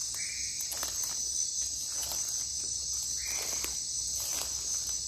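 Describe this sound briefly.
Nocturnal rainforest insect chorus: crickets and other insects trilling steadily at a high pitch, with a fine pulsing texture.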